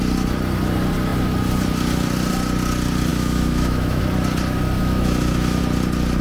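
Small engine running steadily at an even pace, a constant low hum with a faint high whine over it.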